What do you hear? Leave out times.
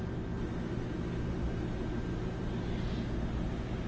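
Steady low mechanical hum.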